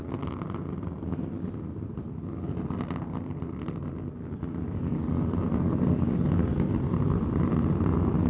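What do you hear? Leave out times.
Roar of Starship SN15's three Raptor methane rocket engines firing during ascent, heard as a steady rumble.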